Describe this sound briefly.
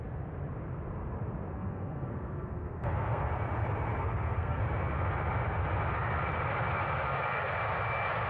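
Twin-engine jet airliner on take-off thrust.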